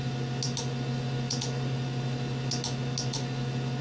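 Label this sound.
computer clicks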